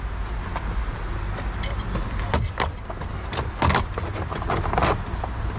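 Plastic steering column shroud being pulled apart by hand: a string of separate clicks and knocks as the trim pieces unclip and are handled, over a low steady hum.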